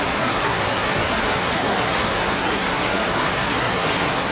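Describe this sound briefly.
Steady, loud rush of wind over an action camera's microphone in flight, an even hiss with no break or change.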